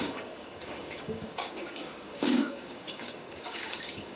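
Water splashing and dripping in a few short bursts, the loudest about two and a half seconds in.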